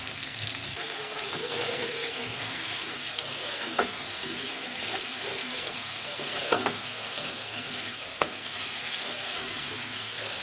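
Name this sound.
frying food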